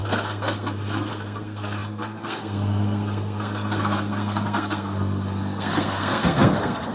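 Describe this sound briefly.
Sany hydraulic excavator's diesel engine running steadily, swelling under load a few times as it works.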